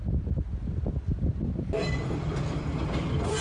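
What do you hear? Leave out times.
Kominato Railway diesel railcar rolling slowly through the rail yard, its wheels knocking over the rail joints with a low rumble.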